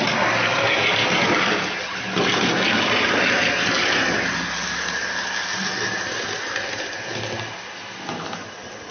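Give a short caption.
Model Class 56xx tank locomotive running along the layout's track, its small electric motor whirring and its wheels rumbling on the rails.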